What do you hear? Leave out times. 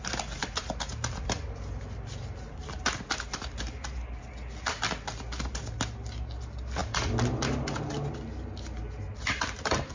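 Tarot cards being shuffled and handled, making irregular clicks and snaps of card stock.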